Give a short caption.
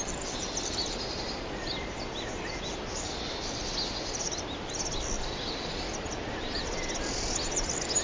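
Nature ambience.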